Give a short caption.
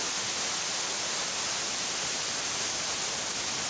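Man-made waterfall pouring down artificial rockwork into a shallow pool: a steady, even rush of falling water.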